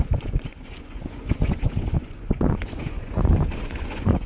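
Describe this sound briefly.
Mountain bike riding fast down a rough dirt trail: tyres rumbling over dirt and stones, with the bike rattling and knocking over bumps. Wind buffets the camera microphone.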